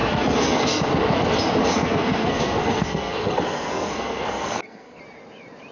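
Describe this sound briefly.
Passenger train running past close by, its wheels clattering with sharp clicks over the rail joints.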